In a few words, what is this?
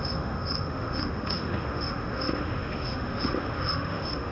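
insect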